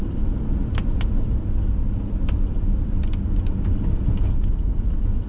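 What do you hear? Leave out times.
A van driving on wet city streets, heard from inside the cabin: a steady low engine and road rumble.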